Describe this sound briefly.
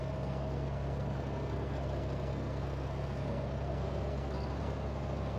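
Tractor engine running under load, driving a Bearcat flail forage chopper through its PTO while chopping green hay.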